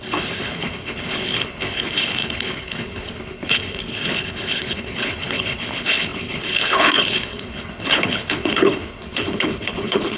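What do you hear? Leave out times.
Coloured pencil scratching on sketchbook paper in quick back-and-forth shading strokes, with clusters of sharp clicks and taps.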